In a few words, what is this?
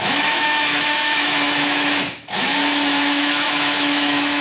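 drill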